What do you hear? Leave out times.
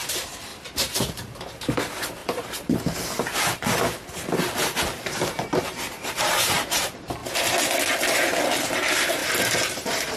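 Cardboard box being rummaged through while unpacking: scraping, scattered knocks and rustling.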